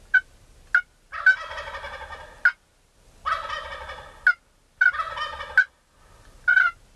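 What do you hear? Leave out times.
Wild turkeys calling.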